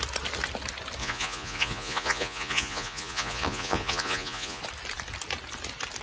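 Open fire from flaming torches and a campfire crackling, with many small irregular pops and two sharp louder pops near the middle. The crackling drops to a faint hiss near the end.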